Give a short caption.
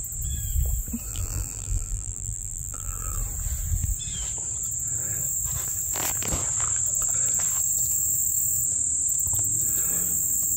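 A steady, high-pitched chorus of insects chirring without a break.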